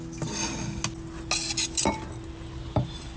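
Metal kitchen utensils knocking and scraping: a cleaver on a wooden chopping board and a spoon against a bowl, heard as about five sharp knocks spaced irregularly, with light scraping between them.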